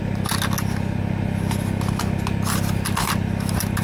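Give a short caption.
Scattered clicks, taps and scrapes from handling the plastic casing of an Aiwa RX308 cassette Walkman and fitting AA batteries into it.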